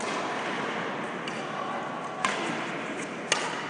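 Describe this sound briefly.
Badminton racket strings striking a shuttlecock.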